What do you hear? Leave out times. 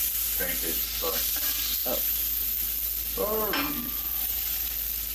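Pancakes, eggs and sausage sizzling on a Blackstone flat-top griddle, a steady frying hiss. A few sharp taps are heard.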